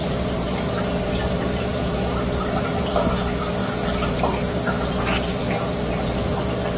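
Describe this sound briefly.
Aquarium filter running: water trickling and dripping into the tank, with faint small splashes, over a steady low hum.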